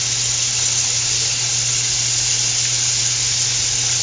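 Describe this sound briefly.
Water sizzling and hissing steadily in a very hot skillet as the pan is deglazed and stirred. A steady low hum runs underneath.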